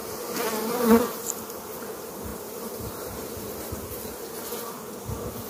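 Honeybees humming faintly over an open hive while a brood frame is lifted out; the hum swells briefly about a second in.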